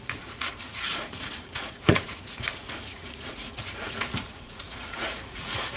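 Gloved hands squishing and turning seasoned chicken thighs in a mixing bowl: irregular soft slaps, squelches and rustles, with one louder knock about two seconds in.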